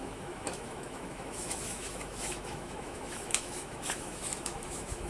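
A loose sheet of paper sliding and rustling across a charcoal-pencil drawing as it is drawn off, in a run of short brushing scrapes with one sharp tick midway, over a steady faint hiss.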